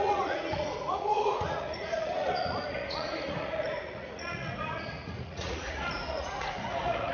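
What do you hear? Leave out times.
A basketball being dribbled and bounced on a hardwood gym floor during play, the thuds echoing in the large hall, amid shouting voices of players and spectators.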